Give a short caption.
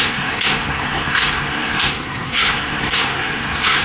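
A thumb flicking the bristles of a toothbrush loaded with white acrylic paint, spattering fine drops onto a canvas.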